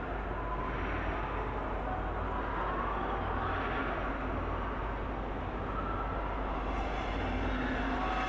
berlin, littenstr. - diffuse sound field in courtyard
diffuse sound field: echoes and reflections of the nearby christmas market fun fair. a helicopter appears at the end, maybe a sign for the increased security measures against terroristic threads this year...
Berlin, Deutschland, 5 December 2010, ~21:00